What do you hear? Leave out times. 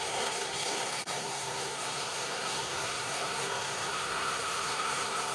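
Vintage Delta 18-inch scroll saw running steadily, its reciprocating blade cutting through half-inch oak with a constant hum and buzz.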